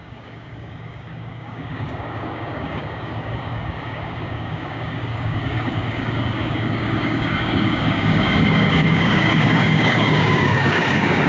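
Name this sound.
passenger train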